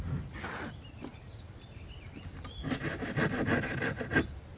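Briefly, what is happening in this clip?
2x6 lumber boards being handled on a wooden shed floor.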